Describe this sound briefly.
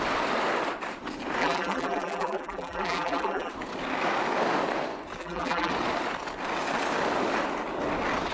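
Head WorldCup Rebels i.Speed skis carving linked turns on packed piste snow.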